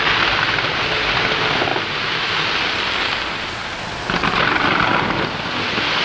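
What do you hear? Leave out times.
Fireworks display heard from afar.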